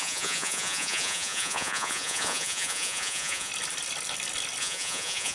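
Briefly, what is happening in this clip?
Steady rush of running water, with a few short clicks over it.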